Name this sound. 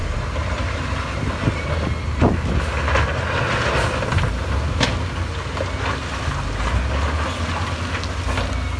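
heavy machinery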